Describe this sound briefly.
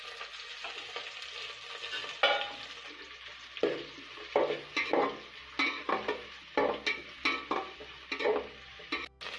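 Chopped onion and curry leaves sizzling in hot oil in a metal pot on a low flame.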